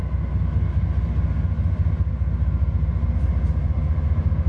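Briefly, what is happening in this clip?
A string of six diesel-electric freight locomotives running through in consist with a steady deep engine drone that grows fuller as they come alongside, with wheels clicking over the rail joints.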